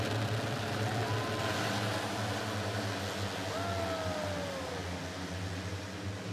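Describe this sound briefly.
Racing motorcycle engines running at speed around a circuit, a continuous engine noise with a few falling pitch sweeps as bikes go past.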